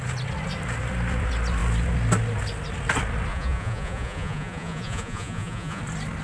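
Low buzzing of an insect flying close by, loudest a couple of seconds in, with two sharp snaps a little under a second apart, about two and three seconds in.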